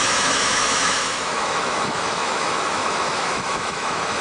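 Homebuilt backyard jet engine made from a Saab turbocharger and burning LPG, running with a steady rushing hiss. About one and a half seconds in, the level drops a little and the highest part of the hiss fades.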